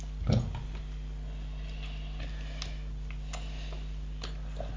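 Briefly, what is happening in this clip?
Loose plastic LEGO bricks clicking and rattling as a hand rummages through a pile of parts, with short irregular clicks throughout.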